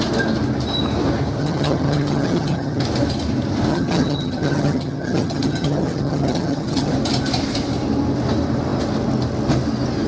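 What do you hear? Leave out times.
Tram running along street tracks, heard from on board.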